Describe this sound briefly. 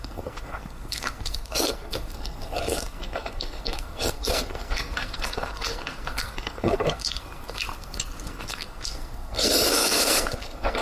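Close-up slurping and chewing of instant ramen noodles: wet chewing with many small clicks, broken by four longer, louder slurps.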